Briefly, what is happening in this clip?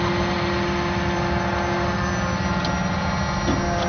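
A hydraulic static pile driver's power unit and hydraulic pump run steadily, giving a constant drone with a low hum and a steady whine on top.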